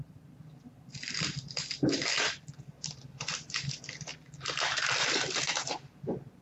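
Foil wrappers of 2015-16 Upper Deck Series 2 hockey card packs crinkling and tearing as a pack is opened and handled, in several rustling spells starting about a second in, with a longer, denser spell near the end.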